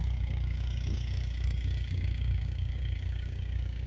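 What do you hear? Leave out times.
Two muscle cars under full throttle down a drag strip, their engine notes falling in pitch as they pull away.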